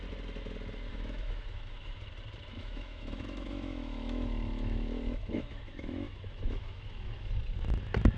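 Off-road racing vehicle's engine running steadily, with rattling and clattering over rough ground and a sharp knock about seven and a half seconds in.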